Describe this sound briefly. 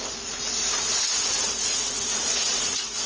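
Packaging rustling and crinkling as a large boxed TV is unpacked, with a few sharp clicks and knocks along the way.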